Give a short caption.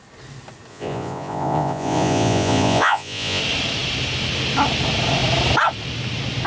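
Shih Tzu barking sharply inside a car in an automatic car wash.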